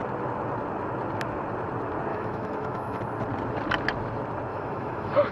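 Steady road and engine noise of a car driving at city speed, heard from inside the cabin through a dashcam, with a few faint clicks and a short sharp knock about five seconds in.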